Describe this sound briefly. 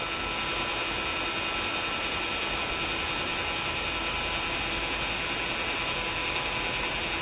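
Steady electrical hum of a remote nest camera's pan motor while the camera pans, several held tones over an even hiss.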